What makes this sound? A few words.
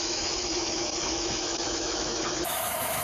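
background noise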